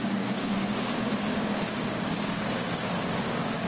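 A field of dirt-track stock cars racing past under green, many engines running together as one loud, steady drone.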